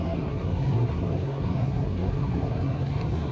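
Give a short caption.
Robinson R44 helicopter heard from inside the cabin while climbing out after takeoff: its piston engine and rotors make a loud, steady drone with a strong low hum.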